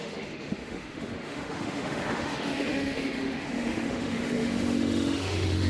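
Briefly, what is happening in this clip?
Motor vehicle engine running with road traffic noise.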